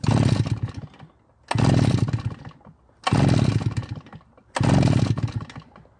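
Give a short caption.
RedMax EBZ8500 backpack blower's two-stroke engine cranked by its recoil starter.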